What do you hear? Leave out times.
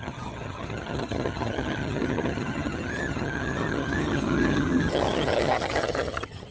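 Redcat Everest 10 RC crawler's electric motor whining and wavering with the throttle as the truck churns through shallow icy water.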